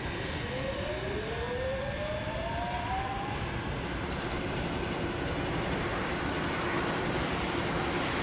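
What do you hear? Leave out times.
Aircraft ground ambience: a steady mechanical rumble.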